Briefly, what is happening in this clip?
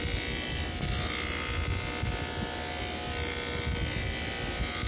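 Electric hair clippers running with a steady buzz as they are worked through a young man's hair, cutting it short.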